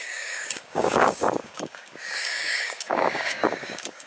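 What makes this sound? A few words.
breathing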